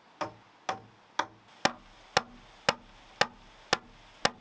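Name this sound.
hammer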